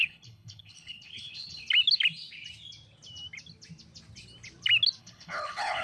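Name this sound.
tailorbird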